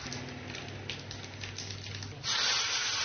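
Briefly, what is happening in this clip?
Mustard seeds, dal, chillies and curry leaves crackling faintly in hot oil in a small kadai.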